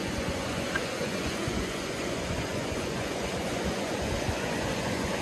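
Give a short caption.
Steady rush of flowing stream water, even and unbroken.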